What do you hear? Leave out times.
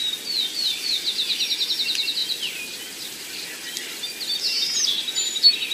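Songbirds singing.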